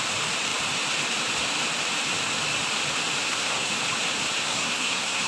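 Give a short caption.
Small forest waterfall pouring through a cleft in the boulders and splashing onto the rocks of a shallow pool: a loud, steady, even rush of water.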